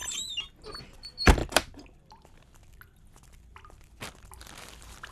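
A wooden door in a tiled washroom pushed shut with a loud thunk about a second in, a second knock right after. A faint creak comes before it, and a light rustle follows near the end.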